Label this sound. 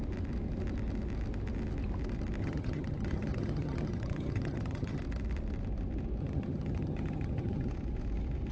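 jet engine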